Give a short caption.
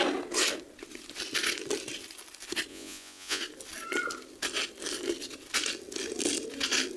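Hands crushing and crumbling dry, gritty sand-cement lumps: irregular crunching and crackling of breaking grains and chunks.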